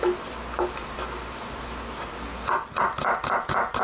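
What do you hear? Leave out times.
Chef's knife cutting a carrot into thin matchsticks on a wooden cutting board.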